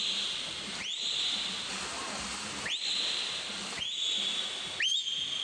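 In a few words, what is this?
whistle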